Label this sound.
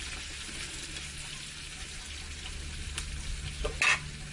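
frying food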